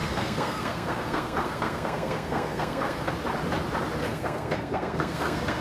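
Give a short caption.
A.K. Robins flood-style agitated washer and incline cleated belt conveyor running under power: a steady, rapid mechanical clatter from the paddle agitation and conveyor drive, over the hiss of water spraying from the spray bars.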